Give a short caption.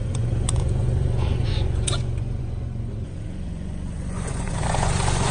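Car engine running with a steady low hum while a tyre rolls slowly on gritty concrete.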